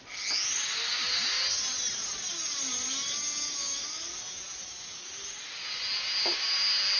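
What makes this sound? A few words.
rotary tool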